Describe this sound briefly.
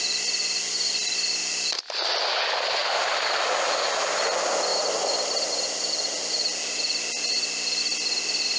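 Rifle shots fired at a coyote.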